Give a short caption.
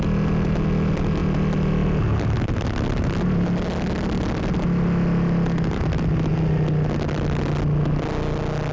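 Ducati Panigale 959's V-twin engine heard onboard at riding speed, its pitch rising and falling with throttle and gear changes, with wind rushing over the microphone.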